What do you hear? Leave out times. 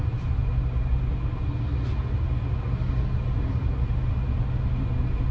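Steady low rumble of a semi truck's diesel engine idling, heard from inside the cab.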